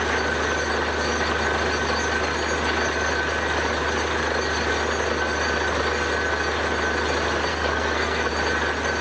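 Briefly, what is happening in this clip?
Truck-mounted borewell drilling rig running steadily at drilling: the engine drones with a constant low hum and a steady high whine over it.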